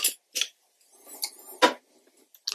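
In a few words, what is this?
paintbrush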